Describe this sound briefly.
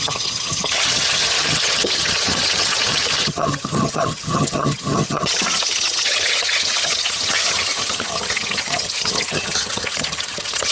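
Fish steaks frying in mustard oil in a steel karahi.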